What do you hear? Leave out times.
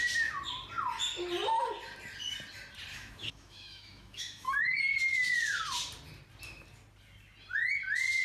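Moluccan cockatoo calling in a series of short separate notes: whistle-like notes that rise and fall in pitch, mixed with short harsh squawks.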